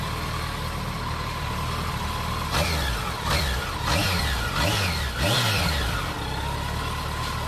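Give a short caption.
Kawasaki ZX-14R inline-four sportbike engine idling, with a few quick rev blips.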